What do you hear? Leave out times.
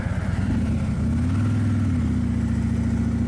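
Motorcycle engine running at road speed under steady wind and road noise.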